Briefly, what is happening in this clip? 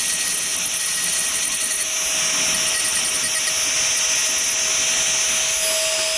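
Dremel rotary tool running at a steady high-speed whine, its grinding bit working along the edges of a 3D-printed plastic boat propeller. There are a few sharp clicks as the bit catches.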